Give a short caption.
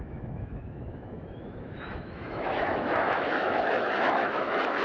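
Mitsubishi F-2's single F110 turbofan.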